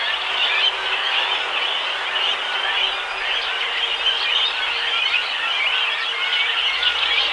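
Great cormorant nesting colony: many short, high bird calls overlapping in a steady, dense chorus.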